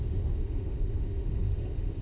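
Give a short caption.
Steady low rumble of a moving passenger train carriage running on the rails.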